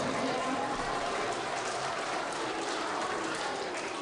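A small crowd clapping steadily.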